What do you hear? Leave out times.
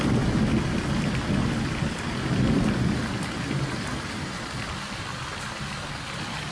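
Steady rain falling, with several low rumbles that swell and fade through it.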